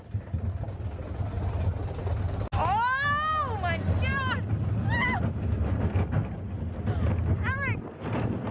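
Riders screaming and whooping on a small roller coaster, with a long rising-and-falling scream about three seconds in and shorter cries after it. Under them runs a steady low rumble of the moving coaster train and wind on the microphone.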